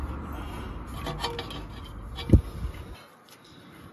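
Small metallic clicks and taps from hands fitting a bolt into a car's rear brake caliper, with one sharp knock about two and a half seconds in, over a low rumble that stops shortly after.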